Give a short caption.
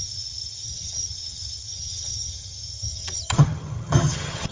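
Knocks and handling of wood.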